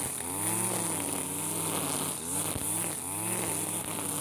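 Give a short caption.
Backpack brush cutter's small petrol engine running and cutting grass.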